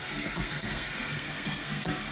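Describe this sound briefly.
Computer keyboard keys typed in irregular faint clicks, with a few louder keystrokes among them.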